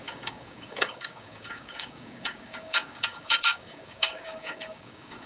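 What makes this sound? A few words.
handling parts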